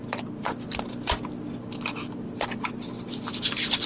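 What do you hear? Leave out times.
Scissors cutting open a paper mailing envelope: a string of sharp, separate snips.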